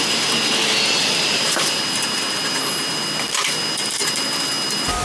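A few faint clicks and taps of small screws being fitted by hand into the gearbox side cover of a walking tractor, with a short cluster of clicks about three and a half seconds in, over a faint steady whine.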